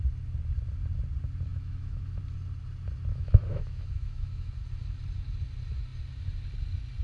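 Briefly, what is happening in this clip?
A 2001 Chevy Malibu's V6 engine idling steadily with a low rumble.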